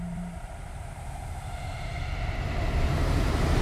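A low vehicle engine rumble that grows steadily louder.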